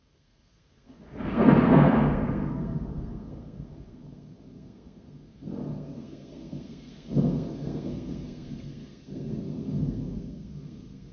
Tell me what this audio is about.
Sound effects > Natural elements and explosions
Thunder at night 02
lightning, wind, thunder, nature, storm, rain, thunder-storm, rainstorm, thunderstorm, weather